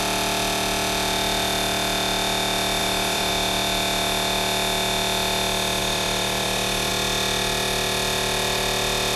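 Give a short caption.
Cordless oil transfer pump running steadily with an even hum, pushing engine oil through its hose and nozzle into the fill funnel.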